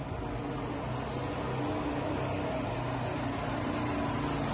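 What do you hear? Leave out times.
Motorcycle engine running as the bike rides down a concrete railway tunnel toward the listener, echoing off the walls.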